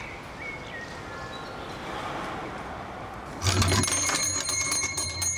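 A steady hiss, then about three and a half seconds in a shop door's bell jangles as the door opens, its high ringing going on with rapid rattling clinks.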